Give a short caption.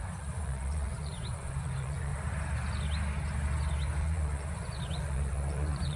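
Wind rumbling on the phone's microphone and grass rustling as the filmer walks through tall grass.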